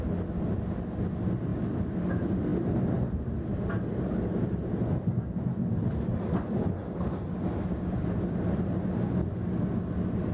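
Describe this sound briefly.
Metro-North M7A electric multiple unit running at speed, heard from inside the car: a steady rumble of wheels on track.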